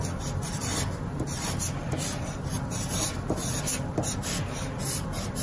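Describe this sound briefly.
Pen scratching faintly on paper in short, irregular strokes as outline block letters are drawn.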